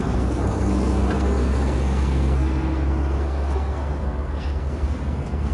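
Road traffic on a city street: a steady low rumble of passing engines, with a faint engine hum in the middle.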